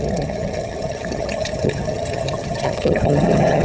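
Underwater ambience: low, muffled rushing and bubbling of water with a few faint clicks, growing louder about three seconds in.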